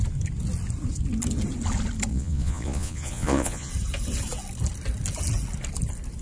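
Wind rumbling on the microphone and water lapping against a small outrigger fishing boat, with scattered faint clicks.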